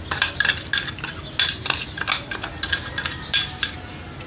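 A metal spoon clinking and scraping against bowls as sugar is tipped from a metal bowl into milk and stirred in. The clinks come irregularly, several a second, some leaving a faint metallic ring.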